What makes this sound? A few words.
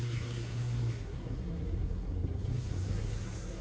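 machine hum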